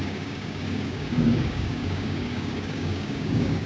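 Steady low room rumble and hum, with a brief thump about one and a half seconds in.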